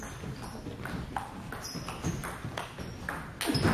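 Table tennis doubles rally: the ball clicking off bats and table in a quick, uneven series, about two hits a second, with a louder, noisier stretch near the end.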